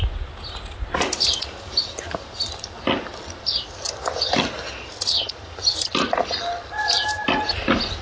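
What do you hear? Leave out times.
Knife cutting a carrot held in the hand, giving sharp irregular clicks as the blade goes through and the pieces drop into a plastic bowl. Birds chirp faintly now and then.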